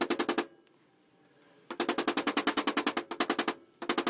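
Rapid light taps of a mallet on a steel punch, driving the spider-gear cross pin back into a Nissan C200 differential carrier. The taps come about a dozen half a second in three main runs with short pauses between them.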